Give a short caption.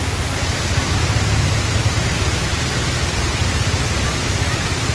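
Small waterfall pouring over a rock ledge into a pool.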